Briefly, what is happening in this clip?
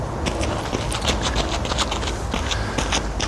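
Footfalls of athletes bounding up a sandy path, a run of short, irregular scuffs and thuds.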